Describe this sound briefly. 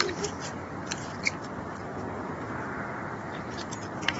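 Spinning reel being cranked to retrieve a lure after a cast: faint, irregular clicking over a steady rush of river water.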